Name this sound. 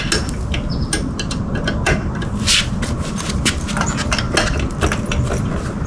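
hand tools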